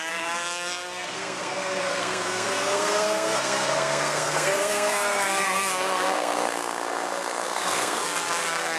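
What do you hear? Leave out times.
Several 125cc two-stroke outlaw kart engines racing together, each one's pitch rising and falling over and over as the karts accelerate and back off through the turns, the tones overlapping as they pass.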